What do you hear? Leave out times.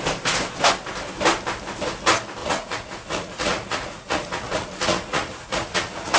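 Front-loading washing machine running with a fast, uneven run of knocks and clatter throughout, a drum-like banging from inside the machine.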